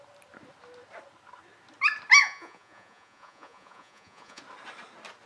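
English springer spaniel puppies: two short, high yelps in quick succession about two seconds in, each falling in pitch. Faint scuffling of small paws on a blanket around them.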